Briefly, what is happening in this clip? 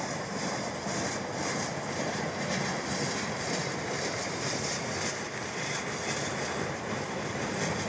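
Cars of a CP Rail continuous welded rail train rolling past, steel wheels clattering over the track.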